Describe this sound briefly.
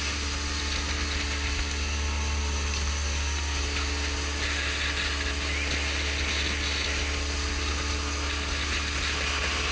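Outboard motor of an open fishing panga running steadily at speed, with rushing wind and spray from the hull.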